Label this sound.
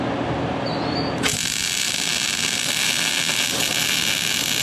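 angle grinder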